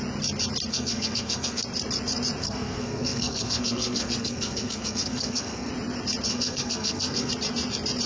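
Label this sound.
insect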